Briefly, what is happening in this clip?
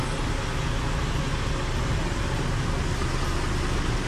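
City bus engine running as it passes, over a steady rumble of street traffic.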